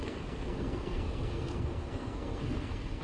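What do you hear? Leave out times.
Giant Reign 29 full-suspension mountain bike ridden down rocky singletrack: a continuous rush of tyre and trail noise with sharp knocks as it hits rocks.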